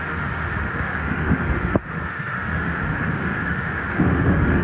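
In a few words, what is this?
wind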